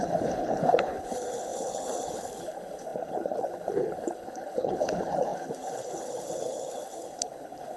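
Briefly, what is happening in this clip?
Scuba diver breathing through a demand regulator, recorded underwater.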